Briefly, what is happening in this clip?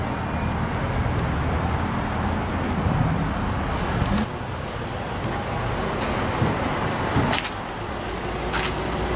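Cars moving slowly in traffic: a steady low engine and road rumble.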